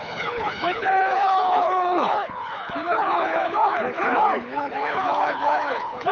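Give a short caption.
Several voices shouting over one another without a break. These are rugby spectators and players yelling during open play.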